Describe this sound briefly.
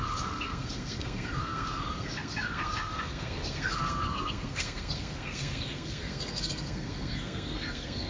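Animal calls.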